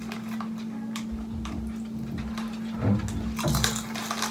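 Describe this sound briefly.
Doritos chip bag crinkling in several bursts as a hand works in it, along with tortilla chips crunching; a steady low hum runs underneath.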